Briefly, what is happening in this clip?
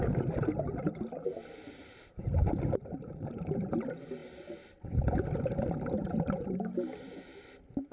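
A diver breathing underwater.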